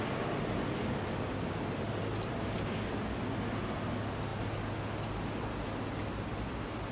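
Airbus A350's twin Rolls-Royce Trent XWB turbofans at climb power after takeoff, a steady jet rumble slowly fading as the airliner climbs away.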